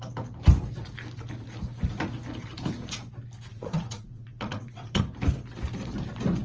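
Phillips screwdriver turning out hard-drive mounting screws in a steel PC case: scattered small clicks, taps and scrapes of metal on metal, the sharpest about half a second in.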